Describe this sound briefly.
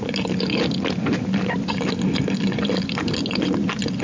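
Close-miked chewing of a Jamaican beef patty: the flaky browned pastry crust crunches and crackles steadily between the teeth, with a few sharper, louder crunches standing out.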